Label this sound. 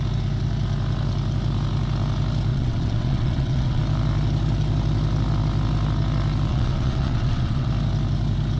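aircraft engine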